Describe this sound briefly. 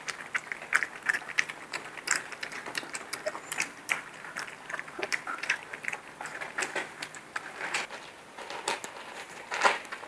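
Briard puppies chewing dry kibble: many small, irregular crunches and clicks, faint and scattered.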